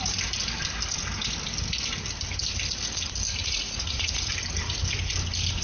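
Heavy rain pouring down, with a dense patter of close drops and a steady low rumble underneath.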